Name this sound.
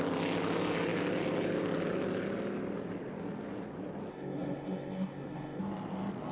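racing boat engine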